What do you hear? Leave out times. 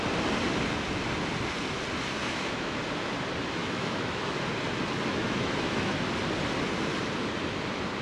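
Sea surf washing against a rocky shore.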